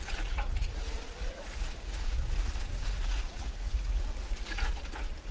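Wind rumbling on the microphone, with a few light clinks of charcoal lumps as they are set into a metal bucket.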